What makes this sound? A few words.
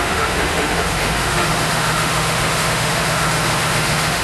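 reversing alarm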